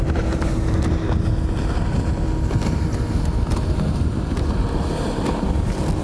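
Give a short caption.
Wind buffeting the microphone in a heavy low rumble over open water, with a faint steady motor hum underneath.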